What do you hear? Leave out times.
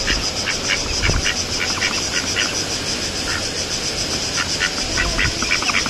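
Black domestic ducks calling in quick runs of short, repeated quacks, over a steady high-pitched background hum.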